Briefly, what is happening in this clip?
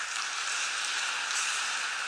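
Ice hockey rink sound during play: a steady scraping hiss of skates on the ice, with a few faint knocks.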